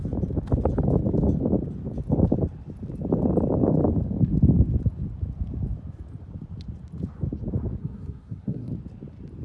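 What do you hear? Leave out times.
A man and a Doberman walking on a concrete driveway: his footsteps and the dog's nails clicking on the concrete, a steady scatter of light ticks.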